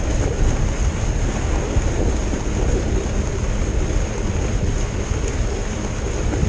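Wind buffeting the microphone of a handlebar-mounted camera as a fat bike rolls over snow, mixed with the rumble of its wide tyres on the snowy trail. A faint steady high whine runs underneath.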